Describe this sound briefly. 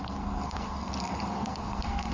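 Sesame seeds sprinkled onto marinated beef and parchment paper.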